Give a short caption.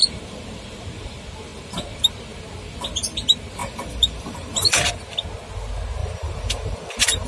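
Canary chicks in the nest giving short, sharp high-pitched squeaks.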